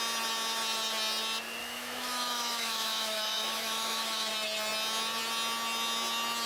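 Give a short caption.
Motor-driven grinding wheel starting up and running with a steady whine.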